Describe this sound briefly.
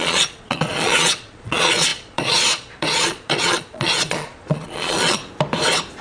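A handheld Work Sharp Field Sharpener's finer abrasive is stroked along the edge of a double-bitted axe, honing it toward a razor edge.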